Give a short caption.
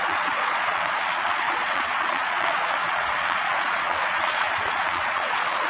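Shallow mountain stream rushing and splashing over boulders, a steady even rush of water.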